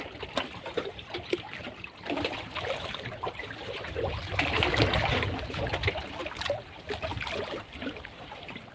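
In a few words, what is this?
sea waves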